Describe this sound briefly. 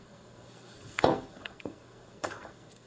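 Small hard objects handled on a workbench.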